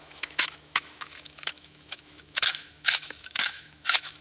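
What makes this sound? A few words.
rifle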